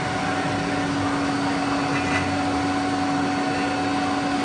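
Anayak FBZ 3000 CNC milling machine running: a steady machine hum with a held low tone and a fainter higher one over an even rush of noise.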